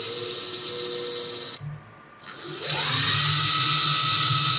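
Cordless drill motor: a steady whir for the first couple of seconds, a short break, then the motor spins up, rising in pitch about two and a half seconds in, and runs steadily with a blind rivet clamped in its chuck.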